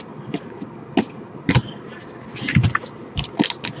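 Trading cards being handled: a few light clicks and snaps as the cards are sorted, then the wrapper of a card pack crinkling as it is picked open, growing busier near the end.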